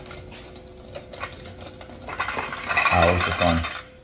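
Tin lithographed spinning top spinning on a wooden tabletop, giving a faint steady hum. About two seconds in it grows louder, with a metallic rattling and scraping against the table.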